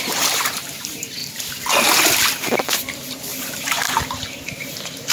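Shallow water splashing and trickling at a net fish trap, with a few short splashes about two seconds in, again about three seconds in, and near the end.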